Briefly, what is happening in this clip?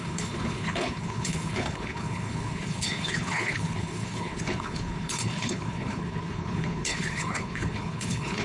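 Metal spatula scraping and knocking against a karahi at irregular moments while chunks of elephant foot yam and hilsa fish head are stirred in gravy, over a steady low hum.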